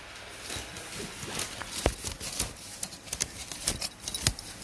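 A small dog scrambling in a collapsible fabric play tunnel on a tile floor: an irregular run of clicks, knocks and rustles, with two louder knocks about one and a half seconds in and again about four seconds in.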